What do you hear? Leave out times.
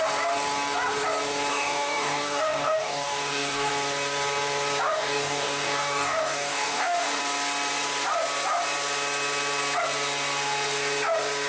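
Handheld leaf blower running at a steady speed while a dog barks and yips at it over and over.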